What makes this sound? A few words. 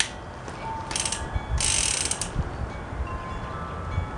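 revolver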